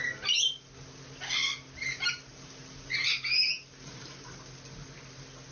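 Rainbow lorikeet giving about six short, shrill screeches in the first four seconds, over the steady hiss of a running shower.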